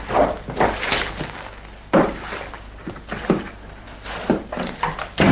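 A broom sweeping a floor: irregular swishing strokes and knocks, about two a second, the loudest about five seconds in.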